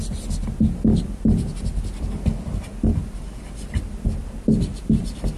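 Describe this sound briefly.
Dry-erase marker writing on a whiteboard.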